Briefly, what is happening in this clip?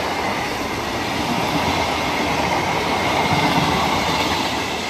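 Electric multiple-unit (EMU) local train, a BEML stainless-steel rake, passing at speed: a continuous rush of wheels on rail with some clickety-clack.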